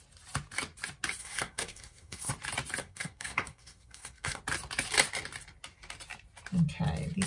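A deck of oracle cards being shuffled by hand: a run of quick, irregular card clicks and flicks.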